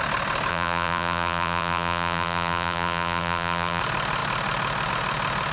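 Mercedes-Benz diesel engine of a 2007 Freightliner C2 school bus idling steadily, heard close up at the open engine bay.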